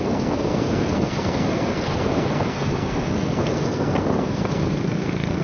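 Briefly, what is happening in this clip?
Wind buffeting the microphone of a handlebar-mounted phone while riding along a street, a loud steady low rumble.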